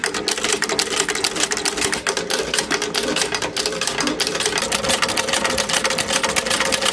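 Singer 29K leather patcher sewing machine running fast, its needle mechanism making a rapid, even clatter of clicks. It runs without forming stitches because its bobbin is out of thread.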